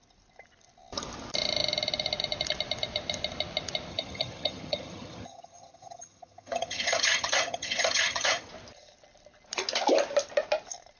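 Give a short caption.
Ice cracking and popping, played back as an ambient sound piece: scattered sharp clicks, ticks and crackles.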